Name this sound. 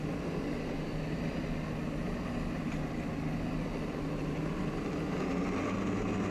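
jet ski engine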